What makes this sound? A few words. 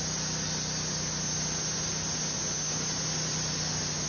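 bandsaw mill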